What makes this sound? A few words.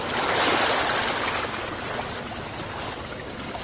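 ocean waves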